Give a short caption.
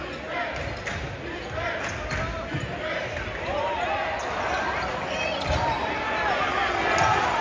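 Basketball game in a gymnasium: a ball bouncing on the hardwood court under the chatter and shouting of the crowd in the stands, echoing in the large hall.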